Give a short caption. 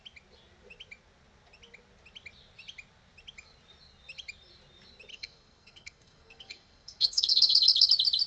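A caged European goldfinch singing.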